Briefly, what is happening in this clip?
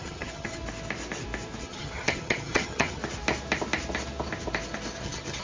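Colored pencils scratching faintly on paper in short, quick shading strokes laid down as fur.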